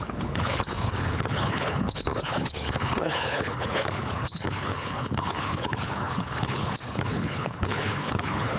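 Two basketballs being dribbled at once on a hardwood gym floor, a rapid run of bounces.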